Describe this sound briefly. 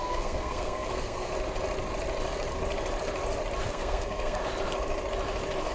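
Electric bicycle's Alba 500 W conversion-kit motor whining steadily under way, over a low rush of road and wind noise.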